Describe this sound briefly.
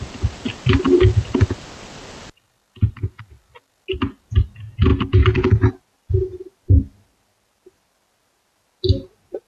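Typing on a computer keyboard in short, irregular bursts of keystrokes, faint as heard over a voice-call microphone.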